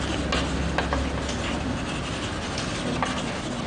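Chalk writing on a blackboard: faint scratching broken by about five short, sharp taps as the chalk strikes the board.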